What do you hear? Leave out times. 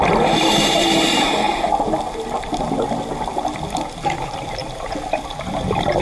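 Scuba diver breathing through a regulator underwater.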